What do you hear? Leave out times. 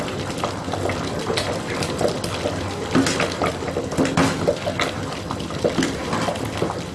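A pot of thick kolak, a palm-sugar sweet soup thickened with tapioca starch, bubbling at the boil while it is stirred with a ladle. Frequent sharp knocks of the ladle against the metal pot come over the bubbling.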